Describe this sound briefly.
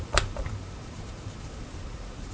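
Small parts being handled close up.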